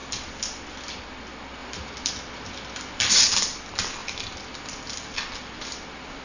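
Trading cards and their plastic packaging handled by hand: light taps and rustles, with one louder, longer rustle a little over three seconds in.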